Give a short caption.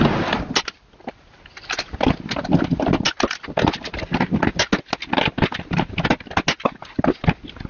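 Hand pop-rivet gun squeezed over and over, giving a run of sharp, irregular metallic clicks and snaps as rivets are set into a car bumper.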